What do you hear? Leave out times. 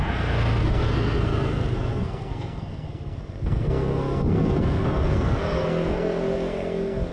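A motor vehicle's engine going by on a street.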